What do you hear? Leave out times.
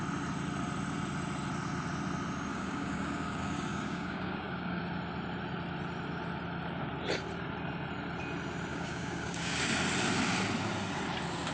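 Komatsu WA470 wheel loader's diesel engine running steadily.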